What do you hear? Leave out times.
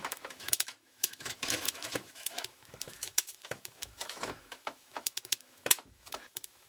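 Handling noise.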